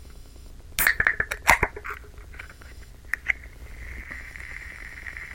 Sound effects > Objects / House appliances
Opening a can of coke followed by the fizz.